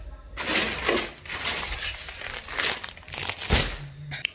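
Crinkling and rustling of the plastic packaging on packs of braiding hair as they are handled, in irregular bursts.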